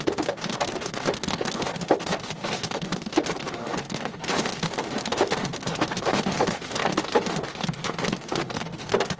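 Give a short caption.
Heavy rain and hail beating on the roof and windshield of a 2015 Nissan Murano, heard inside the cabin.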